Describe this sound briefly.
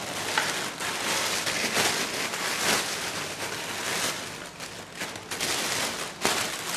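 Clear plastic bag crinkling and rustling as a bicycle helmet wrapped in it is lifted out of its box and unwrapped.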